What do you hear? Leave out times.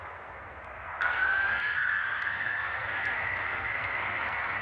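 Jet airliner engines at high power.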